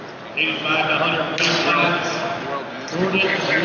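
Indistinct voices of people talking in a large sports hall, with a sharp click about one and a half seconds in.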